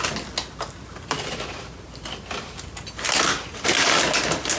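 Crunchy chips being bitten and chewed: a few faint crackles at first, then a burst of crisp crunching from about three seconds in.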